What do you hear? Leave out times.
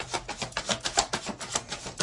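Tarot deck being shuffled by hand to draw a clarifying card: a fast, uneven run of soft card clicks and flicks.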